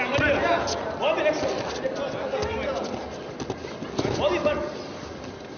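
Judoka grappling on a tatami mat, with one sharp thud about half a second in and a few lighter knocks, under men's shouts.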